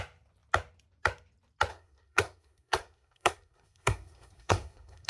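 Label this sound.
knife chopping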